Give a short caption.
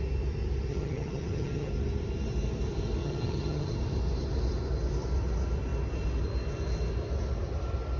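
Class 232 diesel locomotive hauling a freight train of tank wagons across an overpass.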